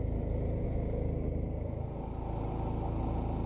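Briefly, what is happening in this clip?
Small wooden motorboat's engine running steadily and loudly.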